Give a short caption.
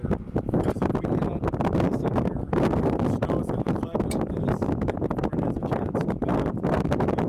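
Mostly speech: a man talking, with wind rumbling on the microphone.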